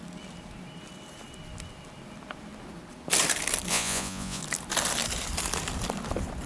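Close rustling and crunching of dry grass and brush underfoot as someone walks through a dry field. It starts suddenly about three and a half seconds in and carries on in irregular crackles.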